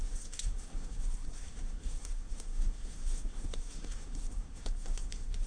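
Yarn and a wooden crochet hook being worked by hand: soft rustling and scattered faint clicks as the hook goes through the stitches, over a steady low hum.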